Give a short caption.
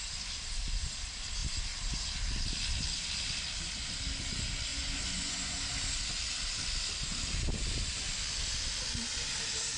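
Small saddle tank steam locomotive letting off steam.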